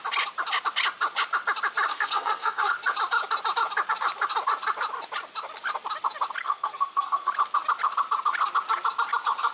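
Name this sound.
partridge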